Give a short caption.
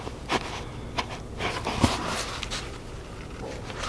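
Nylon dental floss being pulled through a leather knee patch and waxed cotton pants during hand whip-stitching, with the fabric rustling as it is handled: a few short rasps and rustles.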